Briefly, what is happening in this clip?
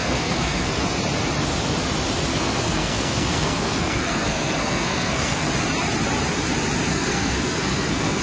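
Waterfall pouring into its plunge pool: a steady, even rush of falling water.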